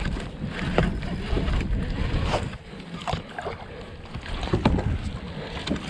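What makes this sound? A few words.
wind, kayak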